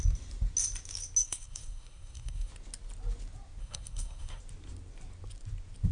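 Small metallic clicks and scrapes of a lock pick and tension wrench working the pins inside a brass K1 Locks 'Evil' lock held in the hand, with a few dull handling bumps near the start and one about two-thirds of the way through.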